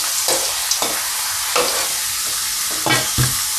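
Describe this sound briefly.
Hot oil sizzling steadily in a steel kadai as purple yam slices are briefly par-fried, with scattered sharp clinks of a perforated steel skimmer knocking against the kadai and a steel plate.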